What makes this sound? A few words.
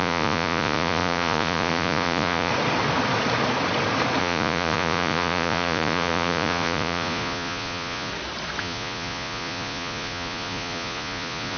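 stream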